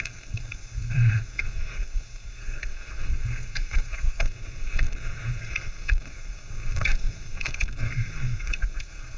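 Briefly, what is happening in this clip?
Ice axe picks and crampon points striking and scraping on frozen waterfall ice: many sharp, irregular strikes over a steady low rumble on the microphone.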